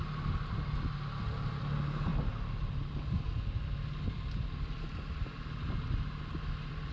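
Glass-bottom boat's engine running with a steady low drone.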